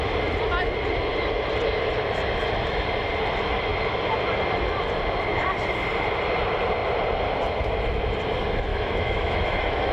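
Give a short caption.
Jet engines of several F-15E Strike Eagles idling on the ground: a steady, loud rumble with a constant high whine.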